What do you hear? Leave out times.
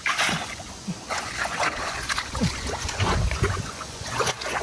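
Irregular splashing and sloshing of water, with uneven knocks and bursts of noise.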